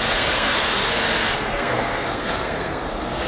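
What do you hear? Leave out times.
Handheld butane torch flame hissing steadily while it heats an aluminium bar to anneal it for bending.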